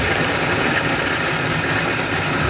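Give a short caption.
A steady low hum of a running motor or engine, with a few faint ticks over it.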